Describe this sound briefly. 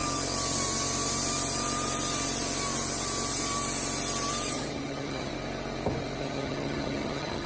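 Pneumatic die grinder grinding the burrs off the steel rails of a 20-inch Stihl chainsaw bar: a high air hiss with a steady whine, in two runs.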